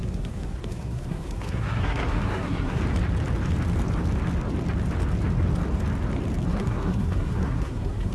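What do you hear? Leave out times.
Forest fire burning.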